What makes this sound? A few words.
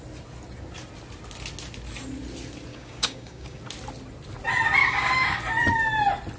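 rooster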